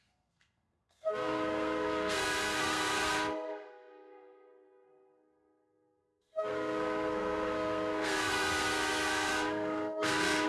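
Homemade five-chime PVC K5LA train horn, tuned to 311, 384, 415, 497 and 622 Hz, blown on compressed air: a blast of about two seconds, then a longer one of about three and a half seconds with a short toot right after it. Each blast is a steady multi-note chord with a strong rush of air, dying away over a second or two once it stops.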